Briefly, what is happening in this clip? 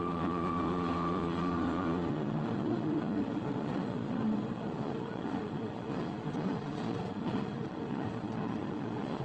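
Inside a KiHa 120 diesel railcar: the diesel engine pulls with a steady drone and a higher whine.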